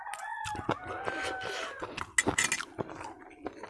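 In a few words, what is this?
rooster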